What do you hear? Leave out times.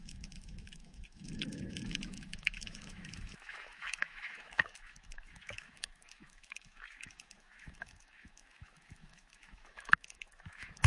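Underwater sound picked up by a diver's camera: water rumbling and sloshing around the housing, with scattered knocks during the first two-thirds.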